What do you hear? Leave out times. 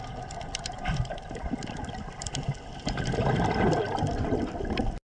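Scuba regulator breathing heard underwater through the camera.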